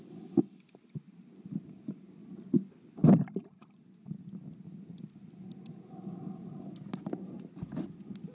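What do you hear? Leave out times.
Muffled underwater noise picked up by an iPhone 4 sealed in a waterproof case: a steady low rumble with scattered knocks and clicks from the case being handled.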